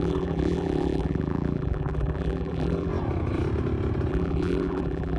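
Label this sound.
motorcycle engine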